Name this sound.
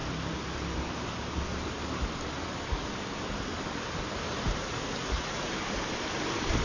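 creek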